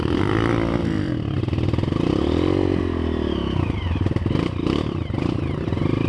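Dirt bike engine revving up and down as it rides a muddy forest trail, its pitch rising and falling with the throttle. Some clattering knocks come about four to five seconds in.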